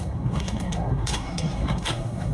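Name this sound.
clicks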